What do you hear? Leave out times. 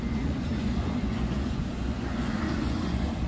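A BNSF double-stack intermodal freight train's cars rolling past close by: a steady rumble of steel wheels on the rails, with thin high wheel squeals now and then.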